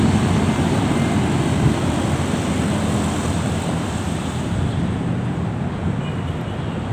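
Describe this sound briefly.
City road traffic: a steady hum of car and motorcycle engines and tyre noise.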